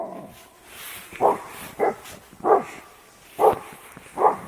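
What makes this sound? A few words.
dog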